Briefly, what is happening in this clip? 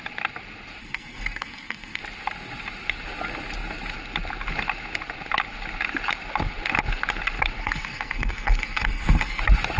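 Sit-on-top kayak running a rocky riffle: water splashing and slapping against the plastic hull and paddle over the rush of moving water.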